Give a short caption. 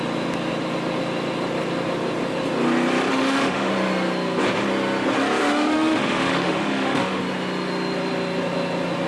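V8 engines of NASCAR Cup stock cars running at low caution pace behind the pace car, a steady engine drone that rises and falls slowly in pitch.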